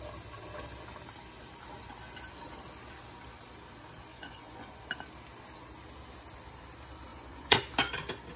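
Sliced green vegetables dropped into a pot of hot oil and spices with a faint sizzle, then stirred with a spatula, which knocks against the pot several times near the end.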